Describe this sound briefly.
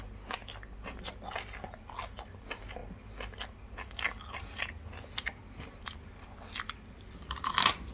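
Raw broccoli being bitten and chewed close to the microphone: a run of crisp crunches at uneven intervals, with a few louder bites.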